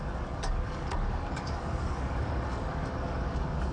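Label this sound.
cleaver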